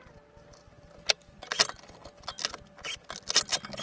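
Scattered light metallic clicks and clinks of screws and a cordless drill being handled against a chrome bar stool frame and its swivel plate, busiest near the end.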